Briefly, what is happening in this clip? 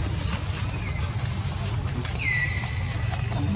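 Steady high-pitched insect chorus droning in the undergrowth, with a low background rumble.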